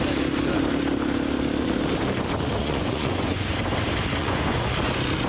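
A motorcycle being ridden on the road: a steady engine hum under heavy wind rush on the microphone.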